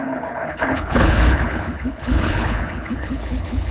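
A vehicle engine starting up: it catches about a second in, revs twice, then settles into a steady idle with an even beat of about five pulses a second.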